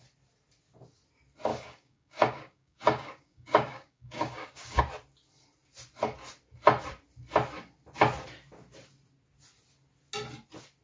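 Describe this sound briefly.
Kitchen knife slicing and dicing a yellow tomato on a plastic cutting board.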